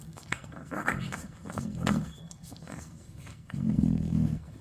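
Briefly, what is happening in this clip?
A nursing American bully mother and her nano puppies.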